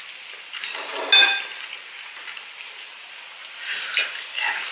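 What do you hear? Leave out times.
Fork and knife clinking and scraping against a plate while cutting into a soft, moist stuffed bell pepper. There are a few sharp clinks.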